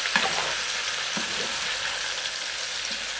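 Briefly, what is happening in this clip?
Cabbage, broccoli and other vegetables stir-frying in oil in a nonstick pan: a steady sizzle.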